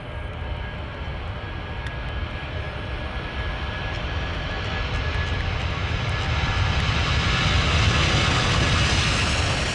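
Jet airliner engines at takeoff power: a continuous rushing noise with a faint high whine, growing steadily louder toward the end.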